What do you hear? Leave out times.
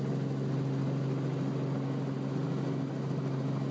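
Helicopter's rotor and engine running steadily: a loud, unbroken drone built on a strong low hum.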